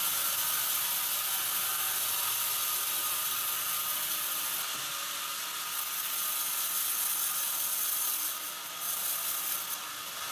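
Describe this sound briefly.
Band saw blade cutting lengthwise through a squared hardwood timber on a sawmill carriage, giving a steady high-pitched rushing noise.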